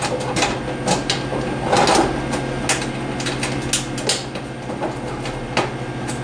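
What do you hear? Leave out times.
Irregular light clicks and taps of a sheet-metal screw and nut being fitted by hand through a sheet-metal shelf and deflector panel, metal knocking on metal in scattered clusters.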